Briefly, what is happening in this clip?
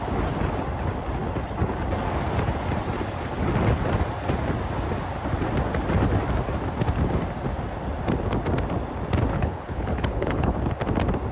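State Railway of Thailand passenger train running at speed, heard from aboard: a steady rush of wind and rolling noise.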